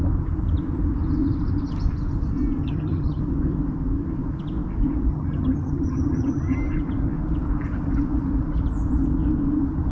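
Small birds giving scattered short chirps and calls over a steady low background rumble.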